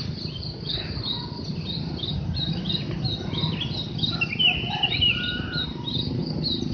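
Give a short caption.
Small birds chirping in a pine forest: many short, high notes repeating throughout, fairly quiet, over a steady low background hum.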